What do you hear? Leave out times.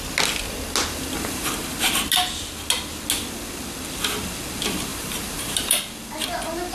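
Irregular small clicks and taps of rubber loom bands being stretched and snapped onto the pegs of a plastic bracelet loom, with the plastic loom knocking lightly now and then.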